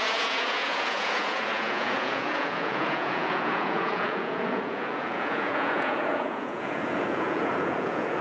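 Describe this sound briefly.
Four Blue Angels F/A-18 Hornet jets flying low overhead in formation.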